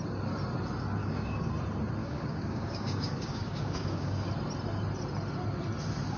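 Sewing machine running steadily, stitching along a folded fabric edge.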